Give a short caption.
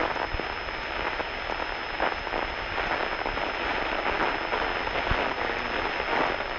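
Single-engine propeller plane at full power climbing out after takeoff, heard through the headset intercom as a steady hiss with faint crackle. A faint steady high tone runs over it.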